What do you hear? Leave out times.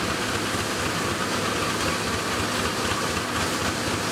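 Belt-driven threshing separators running at full speed while sheaves are fed in: a steady, loud mechanical clatter over a constant hum, with engine noise from the belt power mixed in.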